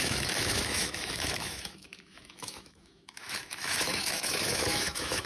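A food bag crinkling and rustling as it is handled and emptied into a bowl, in two spells: one at the start lasting about two seconds, and another from about three and a half seconds in.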